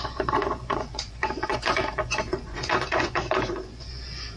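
Light, irregular taps and clicks of plastic toy figurines being handled and set down on a hard tabletop. The taps stop about three and a half seconds in, leaving a faint hiss.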